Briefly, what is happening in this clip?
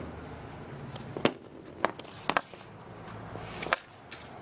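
Easton RS II hockey stick striking and sliding a puck on a plastic shooting pad.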